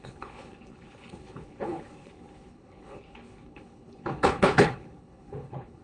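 Wooden spatula stirring a thick beef stew in a nonstick pot with soft scraping, then three or four sharp knocks of the spatula against the pot about four seconds in.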